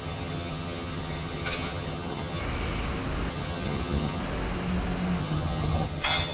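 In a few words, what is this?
knock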